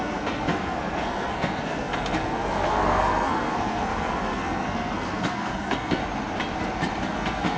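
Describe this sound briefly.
BR Class 45 'Peak' diesel locomotive's Sulzer engine running under power as it hauls a train of coaches away, its drone slowly fading as it recedes.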